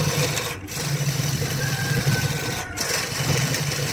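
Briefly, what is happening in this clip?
Wood lathe running with a steady motor hum while a tool rubs against the spinning wood.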